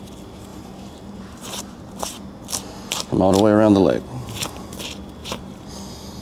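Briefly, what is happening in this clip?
A knife cutting and deer hide being pulled away from the muscle during skinning: faint, scattered small crackles, tearing and scrapes.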